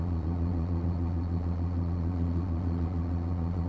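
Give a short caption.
Cummins ISC diesel engine of a 1999 Nova Bus RTS, heard on board. Its pitch drops to a steady low idle.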